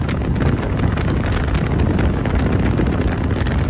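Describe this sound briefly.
Heavy wind buffeting the microphone over the steady running noise of a motorboat underway: a 1977 Cacci Craft with an Evinrude 85 hp outboard.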